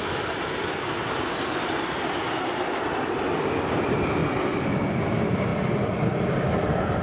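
Formation of Aermacchi MB-339 PAN jet trainers flying past, a steady rush of turbojet noise with a high whine that slides slowly down in pitch.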